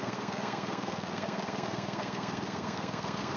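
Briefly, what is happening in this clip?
A small wooden boat's motor running steadily with a constant low hum, mixed with water washing along the hull.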